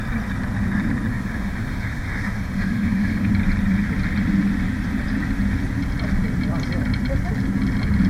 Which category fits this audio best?
Soundscapes > Nature